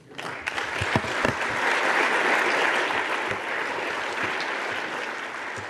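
Audience applause, breaking out about half a second in, strongest around the middle and slowly fading.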